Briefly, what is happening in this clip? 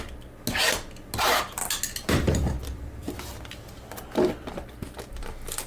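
Cardboard trading-card boxes handled and set down with scattered light knocks and rustles.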